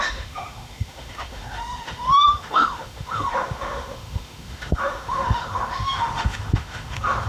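A litter of two-and-a-half-week-old puppies whining and squeaking, many short high cries that rise and fall in pitch, loudest about two and a half seconds in. A couple of sharp knocks fall in the second half.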